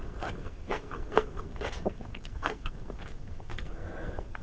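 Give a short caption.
Close-miked eating: crunching bites and chewing of raw onion and curried lobster and prawn, with many wet mouth clicks.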